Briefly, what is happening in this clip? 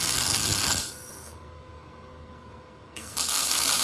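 MIG welding arc of a Lincoln Electric Power MIG 211 crackling on 1/8-inch steel tubing in two tack welds.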